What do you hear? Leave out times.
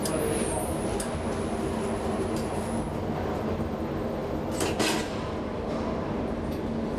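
1999 KONE inclined traction elevator running along its inclined track, heard from inside the cab.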